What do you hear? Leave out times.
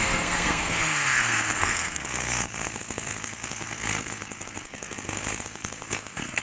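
Ryobi 23cc brush cutter engine started and run.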